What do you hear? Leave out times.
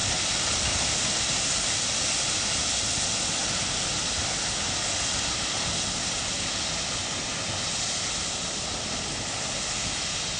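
Crushed-stone ballast pouring steadily from the doors of moving ballast hopper wagons onto the track bed, a continuous rush of falling gravel, with the wagons rolling past.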